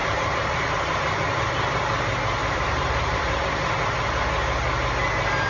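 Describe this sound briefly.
Diesel engine of a KiHa 100 series railcar idling steadily while the train stands at the platform, a constant low hum.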